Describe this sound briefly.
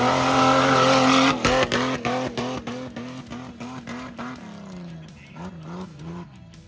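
Off-road race vehicle's engine revving hard.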